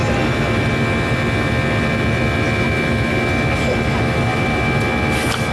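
Jet engines of an airliner heard from inside the cabin while climbing out after takeoff: a steady, loud rush and rumble with constant humming tones over it.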